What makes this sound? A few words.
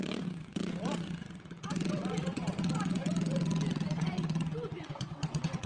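scooter engine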